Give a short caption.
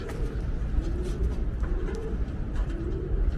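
A pigeon cooing.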